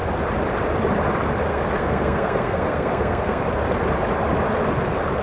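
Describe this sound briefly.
River water rushing steadily over a shallow rocky riffle: a continuous, even rush.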